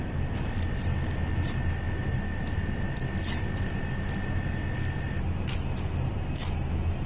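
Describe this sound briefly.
Kitchen knife peeling red onions and garlic by hand: irregular short scratchy clicks and scrapes as the blade catches and strips the dry papery skins.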